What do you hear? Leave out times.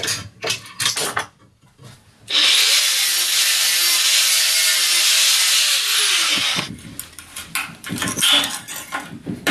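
Drill press drilling out the rivets of a rusty knife's handle, with scattered clicks and scrapes of metal, broken by two brief silences.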